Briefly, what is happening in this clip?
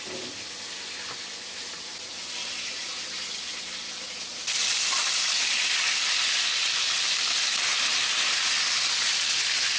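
Breaded chicken thigh fillets frying in hot oil in a pan, a steady sizzle.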